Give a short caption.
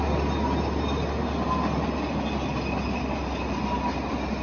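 Narrow-gauge diesel locomotive running steadily as it approaches with a cargo train.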